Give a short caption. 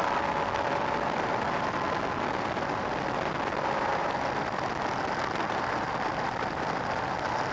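Yamaha MT-09's three-cylinder engine running at a steady cruise, heard under a heavy, even rush of wind on the bike-mounted camera's microphone.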